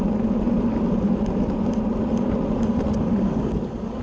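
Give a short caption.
Steady rush of wind over the microphone of a camera riding on a racing bicycle at speed, a loud low buffeting that dips briefly a couple of times.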